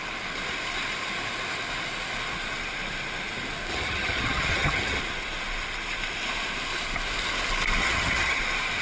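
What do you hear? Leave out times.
Steady rush of the flood-swollen river's whitewater around a kayak running rapids.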